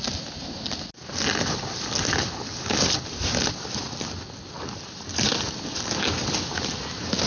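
Water buffalo grazing close by, tearing and ripping grass with its mouth: a run of irregular rough rips, roughly one every half second to a second, starting about a second in.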